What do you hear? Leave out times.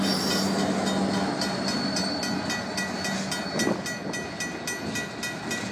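Union Pacific diesel locomotive horn sounding a chord: a short blast.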